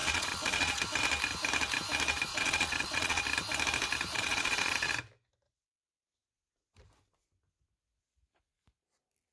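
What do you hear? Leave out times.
Cordless drill spinning a small motorcycle engine by its flywheel nut to crank it over.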